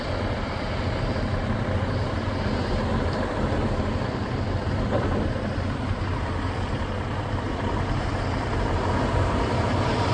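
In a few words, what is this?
truck engine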